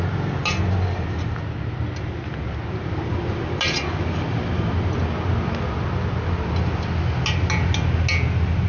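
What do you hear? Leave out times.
A kitten and a cat eating side by side from plastic food trays.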